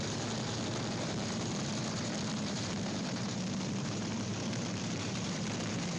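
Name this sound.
race car engine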